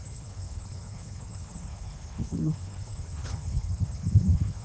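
A steady, high-pitched insect drone, with low rumbling that swells near the end.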